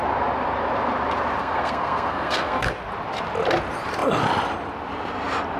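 A storage cabinet door inside a motorhome being handled over a steady rushing background: one sharp knock almost three seconds in, then a couple of softer clunks.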